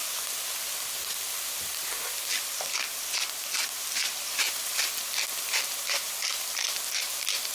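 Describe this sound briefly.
Mushrooms and onion sizzling in a stainless-steel pot.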